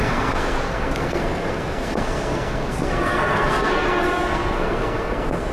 Leopold museum, Wien, Austria - walking, spaces